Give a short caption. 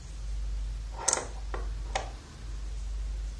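Small magnetic rods snapping onto steel balls.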